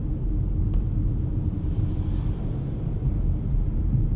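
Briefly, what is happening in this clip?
Cabin sound of a Volvo XC40 B3 driving slowly on wet roads: a steady low rumble of the 2.0-litre four-cylinder petrol engine and tyres.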